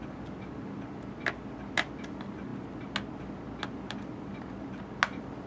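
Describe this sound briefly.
Scattered light clicks and ticks, about eight at irregular intervals, from a small screwdriver turning a screw and the laptop's plastic back cover being pressed and snapped into place, over a faint steady hum.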